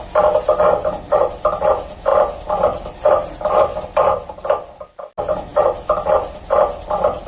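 Wooden hand churner spun back and forth between the palms in a ceramic cup of thick curd, its head scraping against the cup in a quiet, even rhythm of two to three strokes a second, with a short break about five seconds in.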